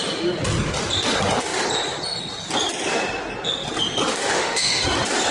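Squash rally: repeated sharp smacks of the ball off rackets and the court walls, mixed with short high squeaks of players' shoes on the wooden floor.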